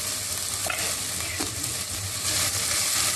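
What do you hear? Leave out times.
Diced onion, potato and carrot sizzling in hot oil with whole spices in a stainless steel pan, stirred with a steel ladle that scrapes and clicks against the pan now and then.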